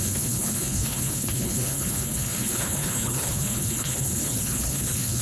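Ribeye, lamb chops and pork belly cooking on a tabletop grill, giving a faint steady sizzle over an even low background rumble.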